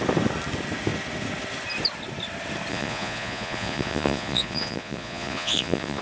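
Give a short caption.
Yanmar mini excavator's diesel engine running steadily, mixed with wind blowing across the microphone, with a few faint high clicks.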